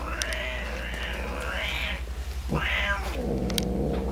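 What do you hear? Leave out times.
Newborn kittens and their mother crying.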